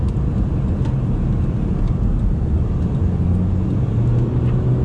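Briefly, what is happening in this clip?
Honda Civic's engine and tyres heard from inside the cabin while driving at a steady pace: a steady low engine drone over road noise.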